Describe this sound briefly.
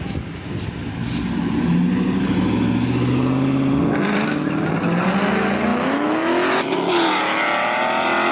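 A Ford Mustang GT's 5.0 Coyote V8 and a Dodge Charger's Hemi V8 launch hard from a standing start and accelerate flat out. The engine note climbs in pitch through about three gear changes, holds.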